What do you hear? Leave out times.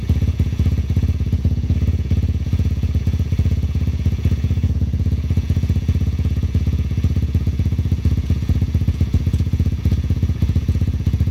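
The ATC B70 mini bike's 160cc single-cylinder four-stroke engine running on its first start-up. It idles steadily.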